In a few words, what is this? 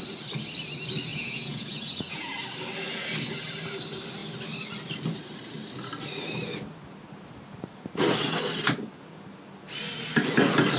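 robot servos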